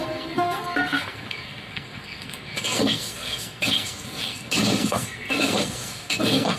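A metal spatula stirring and scraping dry sabudana (tapioca pearls) around a metal kadai as they are dry-roasted, in repeated strokes from about three seconds in.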